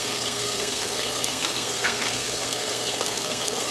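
Garlic, ginger, tomato and hot pepper sizzling steadily in oil in a frying pan, with small pops and crackles throughout.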